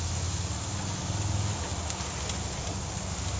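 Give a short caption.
Sliced tomatoes and onion rings sizzling steadily on a hot gas grill grate as they are turned over, with a few faint clicks.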